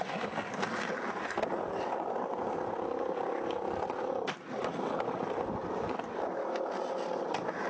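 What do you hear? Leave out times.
Skateboard wheels rolling continuously over a skatepark surface.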